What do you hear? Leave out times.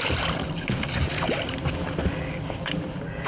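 Hooked zander splashing at the surface of the water as it is played in toward the landing net. There are several sharp splashes.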